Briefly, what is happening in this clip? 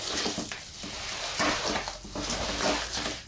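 Bare feet squishing and kneading moist chocolate cake in a stainless steel bowl: soft wet squelching broken by irregular sharp sticky smacks and clicks.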